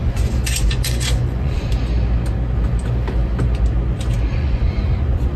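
Light clicks and taps of small center-console trim parts and clips being handled, with a cluster of sharp clicks about half a second in and fainter ticks after, over a low steady hum.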